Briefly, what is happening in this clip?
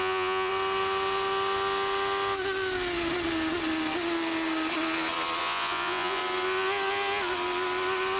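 Formula 1000 race car's 1000 cc motorcycle engine running at high revs on track.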